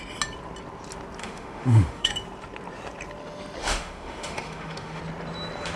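Cutlery clinking against plates while eating: a few scattered clinks and taps, one with a short ring. A brief low vocal murmur about one and a half seconds in.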